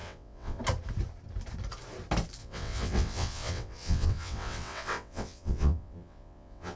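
Foil hockey-card packs crinkling as they are pulled out of a cardboard Rookie Anthology box and stacked on a table, an irregular run of crackles with several light knocks.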